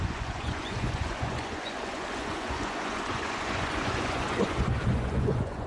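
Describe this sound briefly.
Shallow mountain stream rushing over rocks and stones.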